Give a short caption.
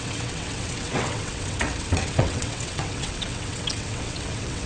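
Beaten egg mixed with chopped vegetables sizzling steadily on a hot, oiled electric griddle.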